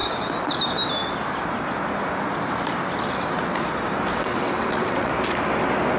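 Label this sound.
outdoor ambience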